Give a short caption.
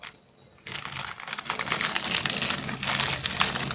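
Crinkling and crackling of a small plastic packet as fingers work it open and pull out a small metal ring.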